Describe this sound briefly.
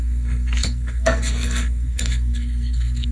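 Paper trading cards being handled: a string of short, sharp snaps and slides as cards are flicked one at a time to the front of the stack.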